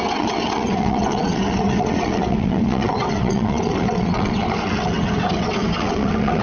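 Hydraulic breaker on a Hitachi Zaxis 210F excavator hammering rapidly into a concrete road, a fast steady rattle of blows over the excavator's running diesel engine.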